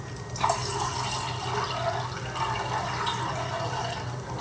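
Fruit punch squeezed out by hand, trickling and dripping into a glass of ginger ale; it starts about half a second in and keeps on faintly and unevenly.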